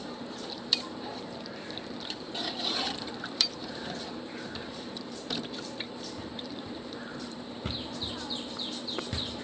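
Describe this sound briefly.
A metal spoon stirring and clicking against the side of a pot of simmering biriyani gravy, with liquid sloshing.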